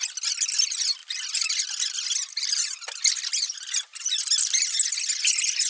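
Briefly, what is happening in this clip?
Fast-forwarded room audio: classroom voices and bustle sped up into a dense, high, squeaky chatter with no low end.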